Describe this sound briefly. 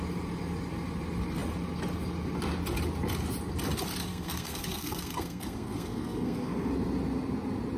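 Kenworth garbage truck with a Curbtender automated side-loader arm.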